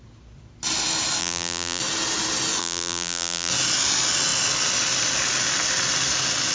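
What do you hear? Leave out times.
Aerosol foam can spraying with a steady loud hiss.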